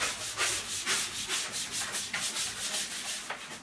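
Stiff-bristled scrubbing brush worked back and forth over a stainless steel sink to scrub off limescale deposits, with rapid rasping strokes about two to three a second.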